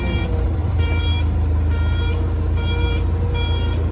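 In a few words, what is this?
forklift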